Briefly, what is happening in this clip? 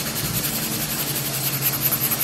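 Colored pencil scratching on paper as yellow is shaded in: faint, in short runs of back-and-forth strokes.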